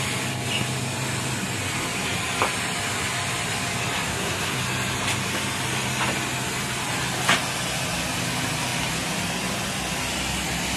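Hand trigger spray bottle squeezed a few times, each squeeze a short spritz of water mist onto plant leaves, over a steady hiss and low hum of background noise.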